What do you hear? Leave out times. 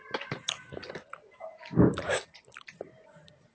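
Close-up eating sounds of rice and fish eaten by hand.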